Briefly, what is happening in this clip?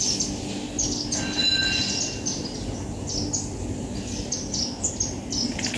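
Birds chirping, many short high calls throughout, over a faint steady low hum.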